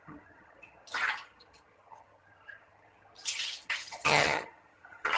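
Water splashing in a small tiled bathroom: about six short splashes or pours, the loudest and longest about four seconds in.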